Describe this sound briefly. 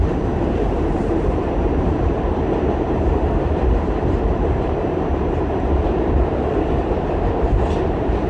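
R46 subway car running along the track, heard from inside: a steady rumble of wheels and running gear, with an occasional sharp click over the rails.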